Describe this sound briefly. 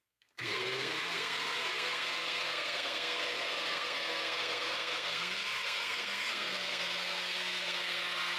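Walita Delta Eletrônico blender motor running steadily, churning carrots, eggs and oil into carrot cake batter. The load is heavy, since carrots are hard on the blender.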